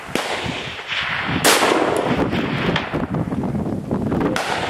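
A single shot from a Blaser rifle in .338 Lapua Magnum about one and a half seconds in: one sharp crack with a long tail of echo after it. Fainter knocks come shortly before and near the end.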